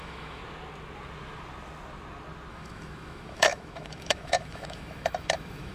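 Low, steady rumble of motor-vehicle engines at slow street speed. From a little past halfway, a run of sharp, irregular clicks or knocks is the loudest sound.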